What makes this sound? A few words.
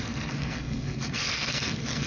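plastic bag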